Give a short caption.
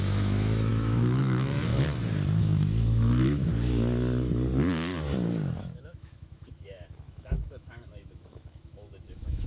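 Motocross dirt bike engine revving hard, its pitch rising and falling over and over as the rider accelerates and shifts through corners.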